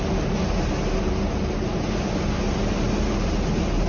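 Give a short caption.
Cabin ride noise of a 2014 Gillig Trolley Replica 35-foot hybrid bus under way: a steady drivetrain hum with two held tones over road noise.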